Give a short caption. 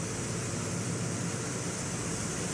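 Mercedes-Benz OM-924 LA four-cylinder inline turbodiesel of an OF-1722M city bus, running steadily under way, heard from inside the bus. Its low engine note shifts in pitch a few times.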